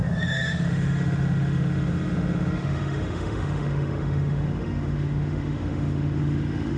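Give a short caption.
A car engine running nearby, its pitch steady with small rises and falls.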